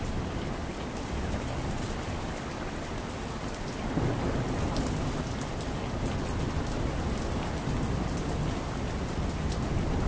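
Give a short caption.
Steady rain patter and hiss.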